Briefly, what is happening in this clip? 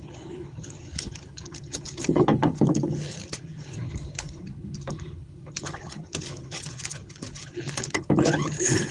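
Plastic bags rustling and a styrofoam cooler being handled, with scattered knocks and scrapes and several louder bursts of rustling, over a steady low hum.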